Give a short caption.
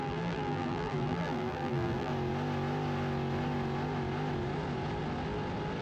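Dirt late model race car's V8 engine at racing speed, heard from inside the car, its pitch rising and falling in a steady wave as the driver lifts and gets back on the throttle through the corners.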